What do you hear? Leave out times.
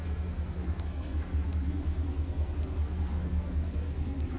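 Shuttle bus engine running with a steady low hum, with faint voices in the background.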